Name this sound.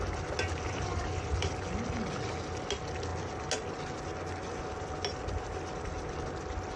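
spoon stirring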